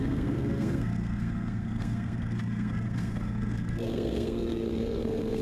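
Off-road vehicle engine running at speed, loud and steady. Its pitch changes abruptly about half a second in and again about three and a half seconds in, then falls slightly.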